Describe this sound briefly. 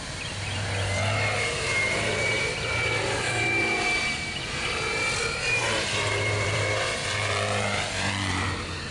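Small RC foam airplane's brushless outrunner electric motor and 12x6 propeller whining in flight, its pitch wandering up and down with the throttle.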